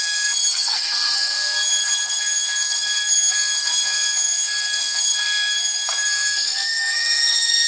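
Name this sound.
CNC router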